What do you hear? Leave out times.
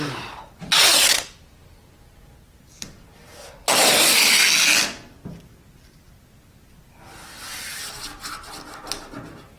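Masking tape being unrolled in loud ripping pulls.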